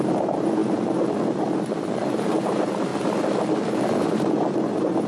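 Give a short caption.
Propeller-driven piston-engine aircraft flying by, a steady engine drone.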